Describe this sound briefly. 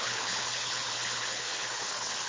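Marx 333 die-cast toy steam locomotive and its lighted passenger cars running steadily around a loop of tinplate three-rail track. The electric motor whirs, the wheels run on the metal rails, and a steady low hum sits underneath.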